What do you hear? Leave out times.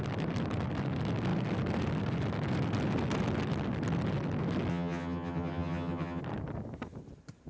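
Strong wind buffeting the microphone aboard a sailboat under way in choppy water, mixed with water noise; loud and steady.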